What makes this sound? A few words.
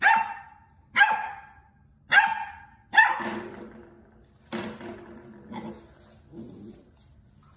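dog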